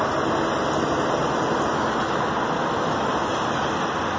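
Steady rushing outdoor background noise, low and mid pitched and even throughout, with no distinct events.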